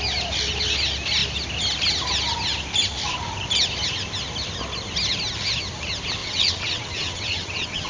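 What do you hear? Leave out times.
Dense chorus of small birds chirping and twittering, with occasional lower calls, over a steady high-pitched hum.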